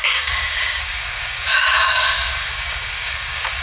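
Short breathy sounds from a person: a sharp intake of breath at the start and a longer sighing exhale about two seconds in, over a steady low hum.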